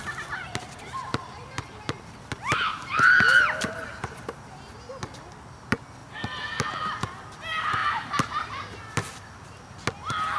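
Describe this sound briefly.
A basketball bouncing on an outdoor hard court: repeated, irregularly spaced bounces of dribbling and loose balls, with voices in the background.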